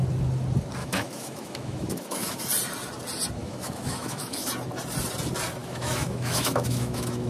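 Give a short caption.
Short scratchy rubbing and scraping on a sheet of foam board insulation as a tape measure blade is drawn across it and the board is marked.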